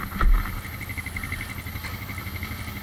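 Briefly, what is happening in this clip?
ATV engine running steadily at low speed along a muddy trail.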